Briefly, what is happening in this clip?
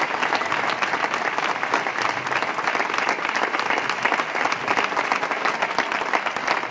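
Crowd applauding steadily, a dense sustained clapping with no break.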